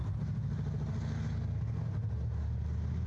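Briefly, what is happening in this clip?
Dirt-track stock car's engine running as it laps the oval, its pitch rising and falling through the throttle on the straights and corners.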